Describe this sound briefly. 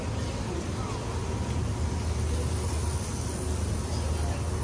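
Busy city street ambience: a steady low rumble of traffic, with the voices of passing pedestrians.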